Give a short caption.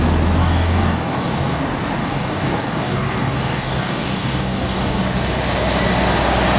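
Heavy trucks passing on a rain-soaked road, diesel engines running and tyres hissing through the spray.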